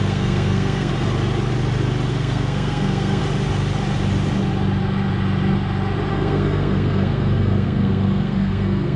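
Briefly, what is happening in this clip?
Craftsman LT1000 lawn tractor's 12-horsepower flathead engine running steadily with an even pulsing note as the tractor is driven.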